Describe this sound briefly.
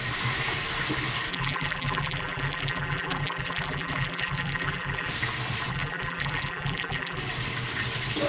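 Food frying in hot oil in a wok: a steady sizzle.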